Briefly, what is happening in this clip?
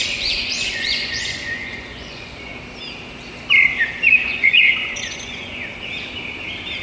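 Songbirds singing.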